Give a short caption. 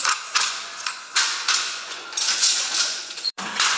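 Wooden handloom being worked by a weaver.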